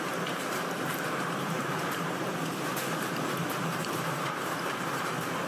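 Steady rush of storm wind and heavy rain, with faint scattered ticks of raindrops.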